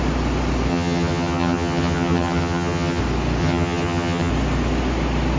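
Ship's engine-room machinery running with a steady, loud drone and a low hum that does not change.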